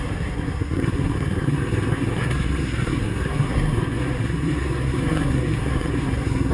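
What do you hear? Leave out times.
Motorcycle engine running under way as the bike is ridden.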